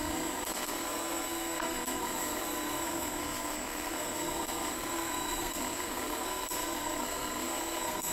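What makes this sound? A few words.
computer mouse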